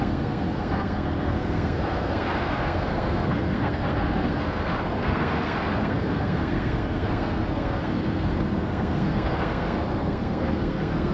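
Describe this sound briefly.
Yamaha XT250's air-cooled single-cylinder engine running under way, its pitch shifting a little with the throttle, with wind rushing over the microphone.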